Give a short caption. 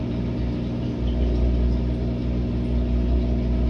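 Jenn-Air dishwasher running its Quick Wash cycle behind the closed door: a steady low motor hum with water moving inside.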